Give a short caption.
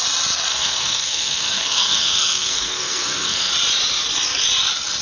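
Spinning steel gyroscope flywheel whirring at speed: a steady high whine like a drill.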